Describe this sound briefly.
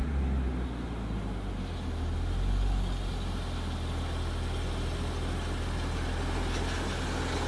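Stock exhaust of a Toyota Supra 2.5GT's twin-turbo straight-six in city driving, shifted early at low revs.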